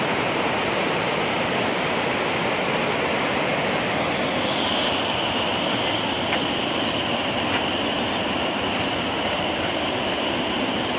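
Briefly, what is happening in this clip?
Steady rushing of water in the valley below, an even hiss without breaks.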